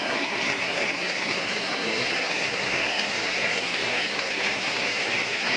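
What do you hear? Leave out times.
Water of a rocky forest stream rushing and pouring over rocks and small cascades, a steady, unbroken rush.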